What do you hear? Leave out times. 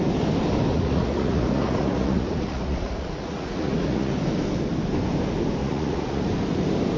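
Sea surf breaking and washing over shoreline rocks, a loud steady rush that swells and eases, with wind noise on the microphone.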